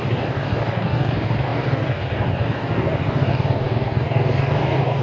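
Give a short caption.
Motorcycle engine running steadily at low speed in slow traffic, heard from the rider's seat, with other traffic around it.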